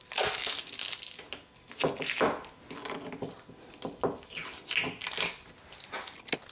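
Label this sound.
tape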